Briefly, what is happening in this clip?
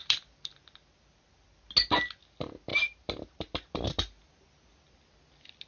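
A torch lighter clicks several times.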